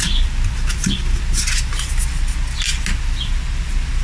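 Tarot cards being handled during a flip-through: a few faint, brief papery slides and flicks as cards are moved, with a soft knock about a second in.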